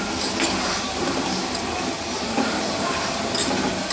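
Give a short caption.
Slices of raw banana deep-frying in a steel pot of oil, a steady sizzle, while a metal fork stirring them clinks against the pot several times.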